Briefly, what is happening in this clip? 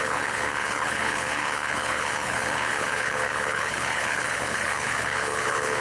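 Rotax 912iS Sport fuel-injected flat-four aircraft engine idling steadily on the ground with its propeller turning and its top cowling off.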